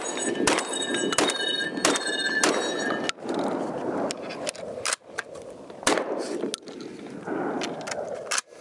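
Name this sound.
shotgun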